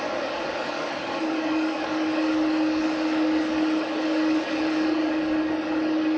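Airbus A310-304's twin jet engines running steadily at low taxi power: an even jet rush with a whine. About a second in, a strong steady tone joins and the sound grows a little louder.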